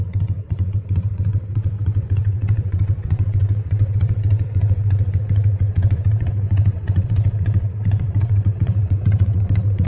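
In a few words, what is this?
motorcycle engine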